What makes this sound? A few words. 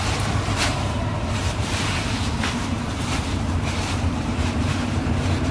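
vehicle engine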